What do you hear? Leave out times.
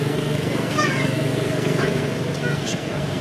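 A steady low motor-vehicle engine hum running throughout.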